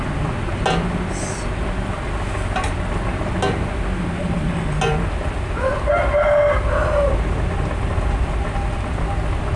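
A rooster crows once, about five seconds in: a single pitched call lasting over a second. Around it come a few sharp clicks over a steady background hiss from the pot of fish soup boiling.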